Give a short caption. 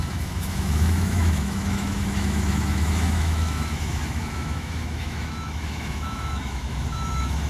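Heavy diesel dump truck engine running and revving up in places.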